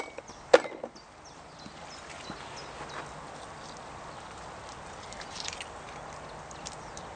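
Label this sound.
click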